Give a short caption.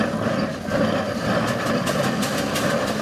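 Steam traction engines running as they drive, a steady mechanical clatter with many quick knocks.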